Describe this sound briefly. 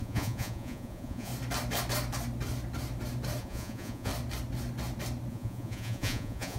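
Paintbrush dabbing and stroking paint onto a stretched canvas: soft, irregular scratchy strokes, some coming in quick runs, over a steady low hum.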